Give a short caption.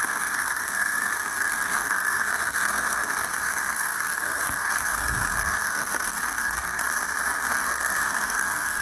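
Uptime MIG160 inverter MIG welder running self-shielded flux-core wire.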